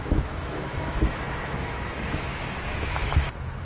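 Wind on an outdoor microphone: a steady low rumble and haze, with three short low thuds.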